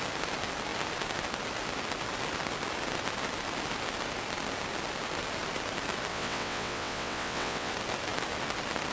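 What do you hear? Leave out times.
Steady, even hiss with no other sound in it.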